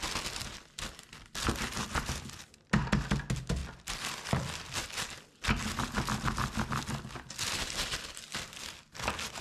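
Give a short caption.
Baked Napoleon-cake pastry being crushed into crumble inside a plastic bag with a rolling pin and hands.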